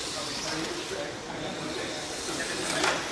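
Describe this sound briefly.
1/12-scale electric RC pan cars racing laps: thin high motor and gear whines rise and fall as the cars pass, with frequent sharp clicks and knocks.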